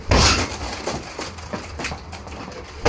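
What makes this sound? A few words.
punching bag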